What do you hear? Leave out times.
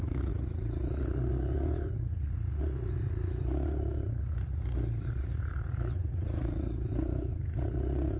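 Off-road trail motorcycle engine running over rough ground.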